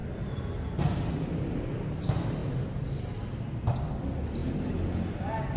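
A volleyball thudding against the floor or players' hands: four sharp, echoing thuds about a second and a half apart. High, short sneaker squeaks on the court floor come between the second and fourth thud.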